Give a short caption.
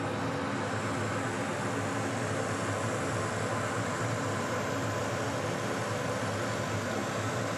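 Laser cutting machine running over an acrylic number plate.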